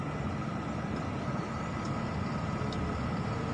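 Tractor-trailer truck engine and road noise while driving: a steady low rumble with a thin, steady whine above it.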